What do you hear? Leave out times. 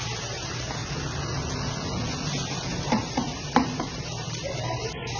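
Instant noodles sizzling in hot oil in a frying pan, a steady hiss as they fry.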